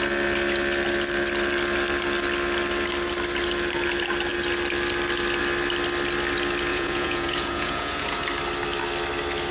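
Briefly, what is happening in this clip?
Water trickling and splashing as it spills from clay pot to clay pot down a small tabletop fountain and falls into a plastic tub, with a steady hum underneath.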